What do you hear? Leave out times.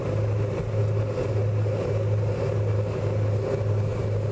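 Twin-propeller airliner's engines and propellers running, heard from inside the cabin as it taxis: a loud, steady drone with a deep hum and a higher whine.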